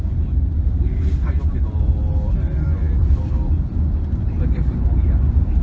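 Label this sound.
bus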